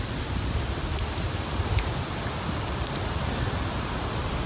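Small wood campfire crackling, with scattered sharp pops over a steady low rumble.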